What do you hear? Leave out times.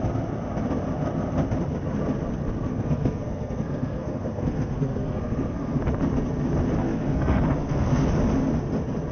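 Fairmont speeder car running steadily along the rails, heard from inside its cab: engine noise mixed with the wheels rattling and clicking over the track.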